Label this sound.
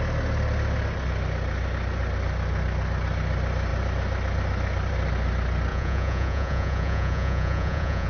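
tractor engine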